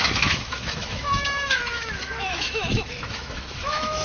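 People's voices calling out, with a few sharp knocks.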